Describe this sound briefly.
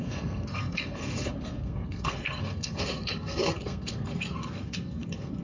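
Close-miked eating of spicy noodles.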